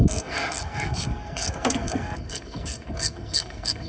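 Hand ratchet clicking in short strokes, about three clicks a second, as the bolts holding the airbag behind a BMW E36 steering wheel are undone.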